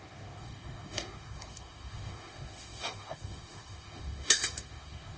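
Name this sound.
knife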